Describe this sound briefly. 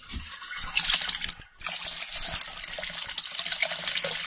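Fermented crushed grape must being poured through a mesh straining cloth into a basin, the juice splashing and trickling, with a few dull knocks of handling. The straining is meant to stop the fermentation.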